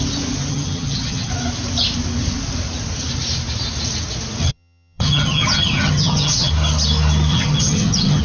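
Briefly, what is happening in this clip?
Small songbirds chirping: a fledgling gives a couple of short high calls. After a brief dropout, a group of small birds chirps busily. A steady low hum runs underneath throughout.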